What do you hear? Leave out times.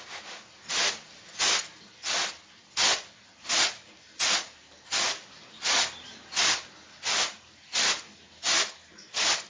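Raw rice being winnowed on a woven bamboo winnowing tray (nyiru).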